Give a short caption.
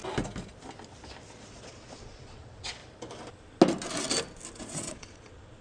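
A long metal scoop scraping along a thin board and clinking against an iron ball and a chunk of brick as it picks them up, in several separate bouts.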